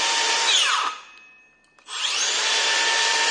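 Makita DHS660 18V brushless cordless circular saw spinning free with no load. About half a second in its whine falls away in under half a second as the electric brake stops the blade once the trigger is released. A second later the saw is started again and its whine rises quickly to full speed and holds.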